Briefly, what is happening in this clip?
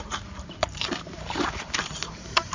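A person chewing a mouthful of rock crab: irregular crunches and mouth clicks.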